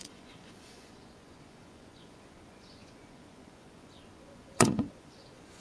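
Tumbled howlite stones clicking and knocking against one another as a hand picks them up and moves them: a few faint clicks, a sharp clack about four and a half seconds in, then a quick run of clicks just after.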